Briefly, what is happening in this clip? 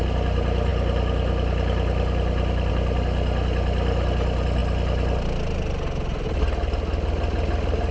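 Marshall 132 tractor engine running steadily close to the microphone.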